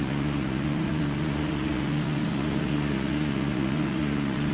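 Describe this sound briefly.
McConnel Robocut tracked, remote-controlled flail mower running steadily at working speed as it cuts rough grass and scrub, a constant engine and flail-rotor hum.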